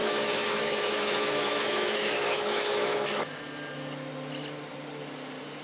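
Shop-vacuum hose running over a CNC-carved cutting board, sucking up wood chips with a steady rushing noise and hum. It cuts off sharply about three and a half seconds in, leaving a quieter steady hum with a faint high whine.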